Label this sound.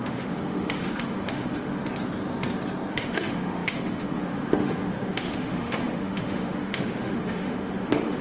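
spatula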